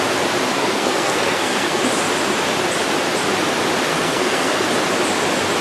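River flowing close by, a steady, unbroken rush of water.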